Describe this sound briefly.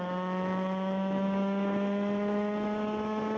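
TKM two-stroke kart engine at racing revs.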